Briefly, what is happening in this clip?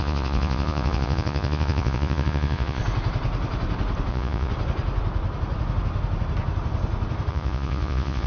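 Kawasaki KLX300 dual-sport motorcycle's single-cylinder engine idling steadily.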